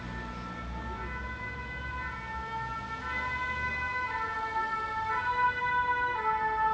wissembourg: rue du pied de boeuf - the city, the country & me: siren of an approaching ambulance
the city, the country & me: october 15, 2010
Wissembourg, France, 15 October 2010